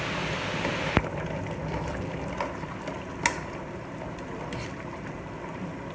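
Pot of water boiling on a gas stove with a steady bubbling, as dry spaghetti is pushed in and stirred with a plastic spoon; two sharp clicks, about half a second in and again about three seconds in.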